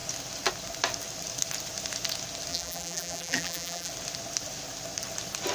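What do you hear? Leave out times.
Egg-battered huazontle patties sizzling in hot vegetable oil in a nonstick skillet, with scattered pops.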